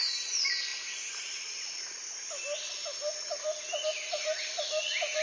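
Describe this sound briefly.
Forest ambience: several birds calling, with a repeated chirp and quick sweeping whistles, over a steady high insect drone.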